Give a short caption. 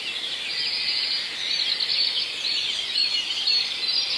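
A dense chorus of many small birds chirping and twittering without pause, with a thin, steady high note that comes and goes.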